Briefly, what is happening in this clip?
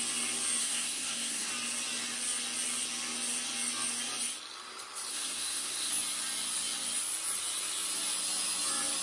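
Angle grinder's disc grinding steel weld bead around a nut welded into the sheet-metal fender arch, cleaning it up before the threads are re-tapped. It runs in several long passes, briefly easing off between them.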